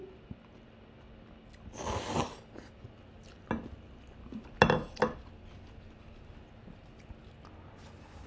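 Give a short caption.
Slurping noodle soup from a ceramic bowl.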